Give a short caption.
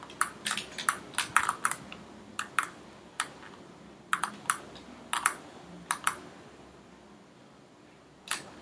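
Sharp clicks of a computer mouse and keyboard in irregular clusters.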